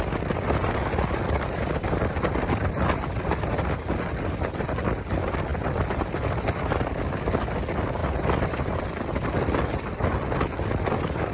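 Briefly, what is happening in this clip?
Steady running noise of a moving passenger train heard from on board, with wind rushing over the microphone.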